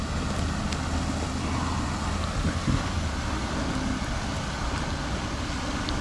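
A steady low motor hum with light wind noise.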